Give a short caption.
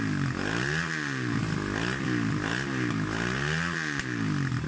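Suzuki Raider R150's single-cylinder four-stroke engine running through an open Orion aftermarket pipe, first idling steadily with one short rev.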